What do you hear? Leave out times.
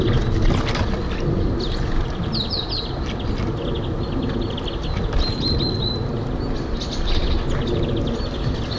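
Small songbirds calling on and off with short high chirps and brief whistled notes over a steady outdoor background hiss.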